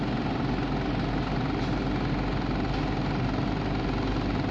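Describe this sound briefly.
ISA T3000 substation test set running with its high-voltage output energised: a steady electrical hum with a fan-like whir.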